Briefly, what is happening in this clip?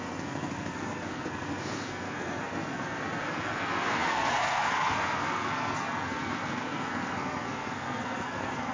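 Steady driving noise at cruising speed: the Superformance Cobra replica's 7.0-litre V8 running alongside, mixed with road and wind noise.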